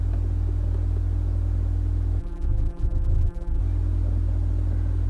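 Steady low hum with a faint hiss, unchanging throughout, with no other sound on top.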